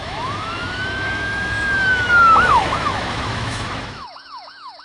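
Police siren: one long wail that rises, holds and falls, then switches to quick repeated up-and-down yelps. A noisy rumble under the wail cuts off about four seconds in.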